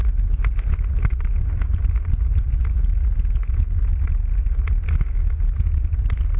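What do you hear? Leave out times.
A car driving steadily at road speed, heard from inside the cabin: an even low rumble of engine and tyres, with scattered faint ticks.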